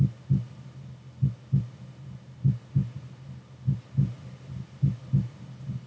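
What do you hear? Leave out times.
Heartbeat.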